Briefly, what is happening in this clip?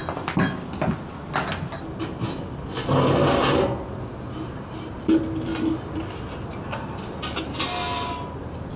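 Clinks and knocks of a metal teapot being lifted and handled at a wood-fired barrel stove.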